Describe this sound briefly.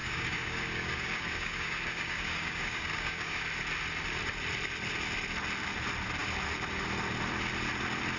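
Motorcycle engine at riding speed, its pitch repeatedly rising as it accelerates through the gears and dropping back, under a steady rush of wind noise.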